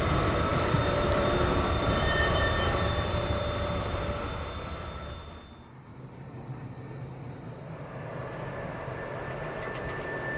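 Diesel locomotive engine running under load, from recordings of a Russian TEP70 V-engine diesel locomotive: a loud, steady drone with high whines over it. It fades down at about the middle, then carries on more quietly with a thin, steady whistle.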